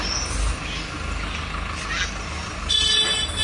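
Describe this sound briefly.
Diesel engines of a line of Farmtrac tractors running steadily at low speed.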